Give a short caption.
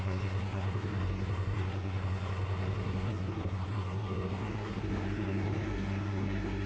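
Vehicle engines running with a steady low drone, heard from a car moving among a column of tanks and armoured vehicles.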